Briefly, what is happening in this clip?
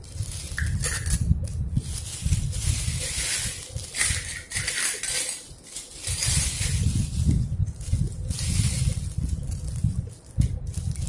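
Plastic toy dishes, cups and lids being picked up and set down, giving scattered light clicks and clatters over a low, uneven rumble.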